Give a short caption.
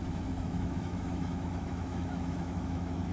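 Combine harvester running steadily as it cuts and threshes wheat: an even engine drone with the noise of its working machinery.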